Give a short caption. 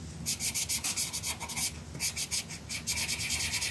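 Coloured pencil shading on paper in a spiral-bound colouring book.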